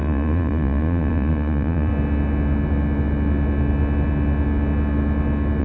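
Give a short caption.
Airbus A320 cabin noise in flight: the jet engines' steady drone, a deep rumble with several steady humming tones over it, unchanging throughout.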